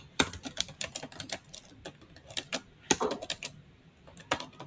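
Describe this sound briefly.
Computer keyboard typing.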